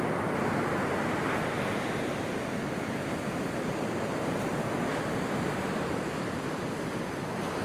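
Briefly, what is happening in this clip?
Ocean surf breaking on a sandy beach, a steady wash of waves that swells and eases, with wind blowing on the microphone.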